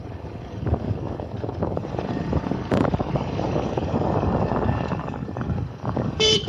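Riding on a motorcycle: wind rushing over the microphone over the running engine and tyre noise. Near the end a vehicle horn sounds in a few short toots.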